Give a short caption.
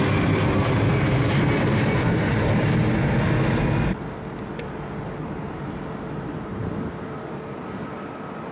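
Twin-engine Airbus A330 airliner climbing out overhead after takeoff, its jet engines loud with a whining tone that slowly falls in pitch as it passes.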